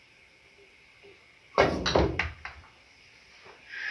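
A cue tip strikes a golf ball on a pool table with a sudden knock, followed by a couple of sharp clacks as the hard golf balls hit each other or the rail.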